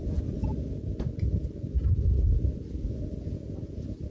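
Soft, muffled thumps and handling noise of a sticky bread dough being lifted out of a stainless steel bowl and set down on a stainless steel counter, loudest about two seconds in, with a few faint clicks.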